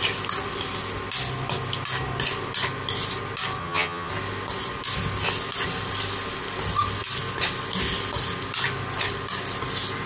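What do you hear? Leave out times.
A metal spatula scraping and knocking against a metal kadai as scrambled egg, tomato and onion are stirred to mix in chilli powder.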